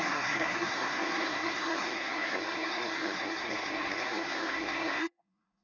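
Vacuum-cleaner turbine of a homemade central vacuum unit running during a suction test: a loud, steady rush of air with a constant whine. It stops abruptly about five seconds in.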